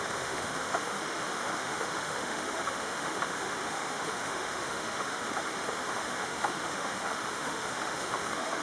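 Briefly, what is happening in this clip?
Steady rain falling: an even hiss with scattered louder drops.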